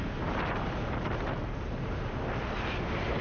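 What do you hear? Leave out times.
Wind buffeting an action camera's microphone while riding a motor scooter: a loud, steady low rumble, with the scooter and passing traffic running underneath.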